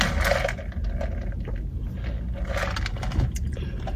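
Ice rattling in a plastic cold cup as a straw is worked through the drink. The rattle dies away about a second in, leaving scattered faint clicks over a low steady hum.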